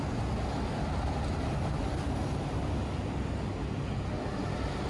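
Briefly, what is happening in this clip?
Steady city street ambience: a low rumble of road traffic.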